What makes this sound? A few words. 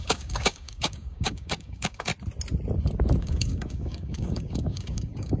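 airsoft gun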